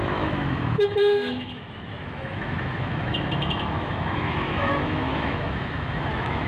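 Steady street traffic noise, with a vehicle horn honking about half a second in, a short double toot that is the loudest sound.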